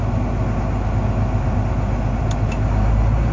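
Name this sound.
diesel engine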